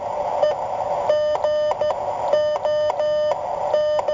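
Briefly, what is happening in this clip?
Morse code sent on a semiautomatic 'bug' key.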